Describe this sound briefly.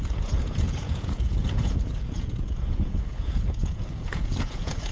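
Downhill mountain bike descending a rough dirt trail at speed: wind buffeting the microphone over a steady rumble of tyres on dirt, with the bike rattling through many quick clicks and knocks.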